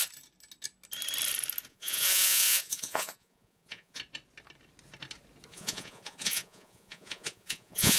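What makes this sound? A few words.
cordless ratchet wrench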